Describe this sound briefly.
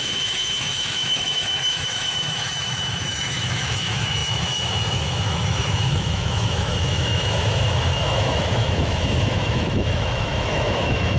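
B-52 bomber's eight turbofan engines at takeoff power during the takeoff roll: loud, steady jet engine noise with a high whine that slowly drops in pitch.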